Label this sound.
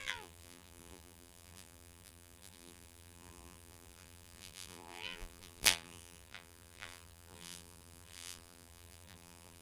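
cat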